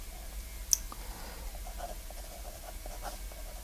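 Pen scratching faintly on paper as figures are written by hand, with one sharp click about a second in.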